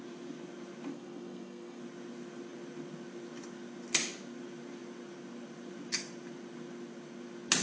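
Three sharp snips as the old stretch-fit accessory belt on a Subaru WRX STI engine is cut off by hand: one about halfway, one two seconds later and the loudest near the end, over a steady low hum.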